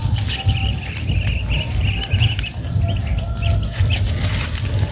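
A chicken clucking and calling in a choppy, warbling run through the first half, with a few short calls later, over a few sharp crackles from a wood fire and a low rumble of wind on the microphone.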